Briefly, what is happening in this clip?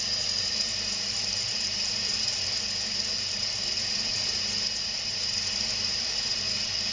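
2004 Jeep Liberty engine idling with a steady high-pitched squeal from its squeaky drive belt.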